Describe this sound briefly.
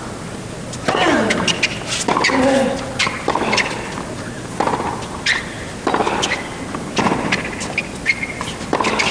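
Tennis ball struck back and forth in a long baseline rally on a hard court.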